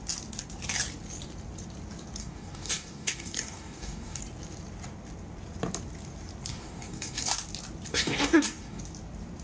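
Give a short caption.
Crisp fuchka (pani puri) shells being cracked open and crunched while eaten in a hurry: scattered sharp cracks and crunches over a steady low hum.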